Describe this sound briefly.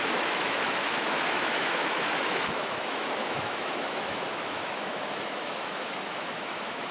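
Flowing water of a mountain stream, a steady rushing hiss.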